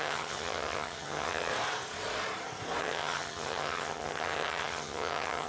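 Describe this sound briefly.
Fingernails scratching in circles on the lid of a corrugated cardboard pizza box.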